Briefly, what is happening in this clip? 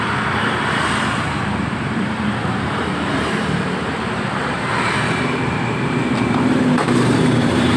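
Steady motor-vehicle engine and road noise, with three short sharp clicks spread through it as plastic scooter body parts and the storage box are worked loose by hand.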